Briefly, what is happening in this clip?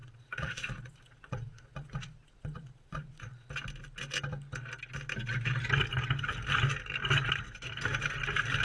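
Galahs feeding right beside the camera: a steady run of irregular clicks and taps from beaks cracking seed and knocking on the wooden rail, over a low rumble that comes and goes.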